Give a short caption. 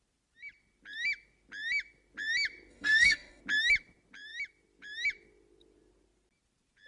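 Weka calling.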